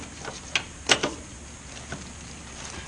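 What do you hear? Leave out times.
Hand tool working on the Hydro-Gear ZT-3100 transaxle's filter cover: a handful of sharp metal clicks and light knocks, irregularly spaced.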